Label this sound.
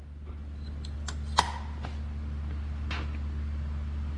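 valve seat cutter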